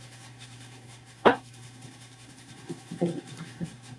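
Flat bristle brush stroking paint across a large stretched canvas: one sharper stroke about one and a half seconds in, then a few softer strokes near the end.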